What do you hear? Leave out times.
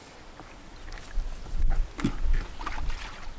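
Plastic buckets and lids being handled and set down, giving scattered hollow knocks and clicks.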